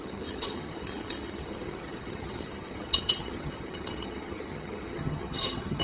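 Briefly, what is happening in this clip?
Steel parts knocking together with a clear metallic ring.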